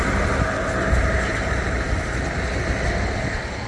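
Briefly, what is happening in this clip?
Road traffic: a steady low rumble.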